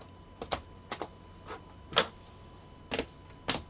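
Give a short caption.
Clear hard plastic trading-card holders clicking and tapping against each other and the tabletop as a stack of cased cards is handled and sorted.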